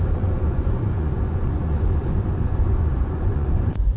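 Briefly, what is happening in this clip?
A car driving, heard from inside the cabin.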